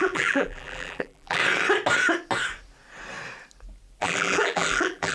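A woman coughing into her elbow in three bouts of several coughs each. It is the chesty cough of a bad sinus infection with post-nasal drip.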